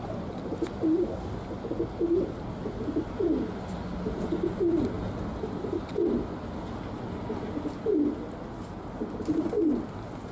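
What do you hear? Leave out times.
Pigeon cooing.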